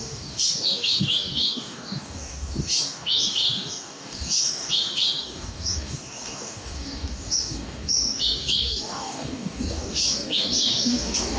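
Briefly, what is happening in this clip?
Small birds chirping.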